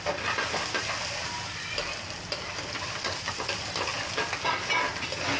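Chopped onions sizzling in a metal frying pan on a gas range as a ladle stirs them, scraping and clinking against the pan over and over, over a steady low hum.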